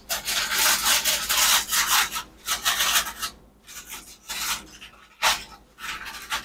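Aluminium foil packet being unfolded and pulled open, crinkling in short irregular bursts.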